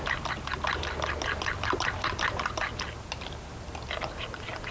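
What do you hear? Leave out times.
A spoon stirring thick yogurt sauce in a ceramic bowl, a quick run of light clicks and wet scrapes against the bowl.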